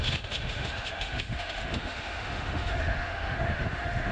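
Wind buffeting a bike-mounted camera's microphone while riding a road bicycle at about 28 mph in a pack, over the hum of tyres on the road. A run of short clicks sounds in the first second and a half.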